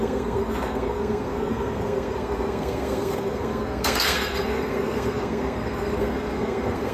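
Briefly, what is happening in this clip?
Clatter of metal kitchenware in a pizzeria kitchen.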